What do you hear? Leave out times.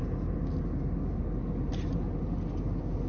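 Steady cabin noise of an Airbus A321neo in flight, the engines and airflow making an even, low-pitched rush.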